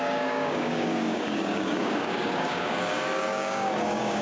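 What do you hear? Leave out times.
Several demo race cars and trucks running on the track together, their engine notes overlapping and rising and falling in pitch as they speed up and slow down.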